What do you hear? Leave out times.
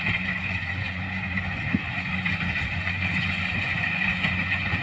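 Kubota combine harvester running steadily while harvesting rice.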